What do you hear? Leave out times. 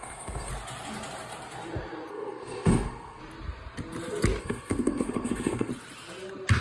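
Keys of a lubed Razer Huntsman Mini keyboard typed and mashed fast, a dense clatter of key strikes.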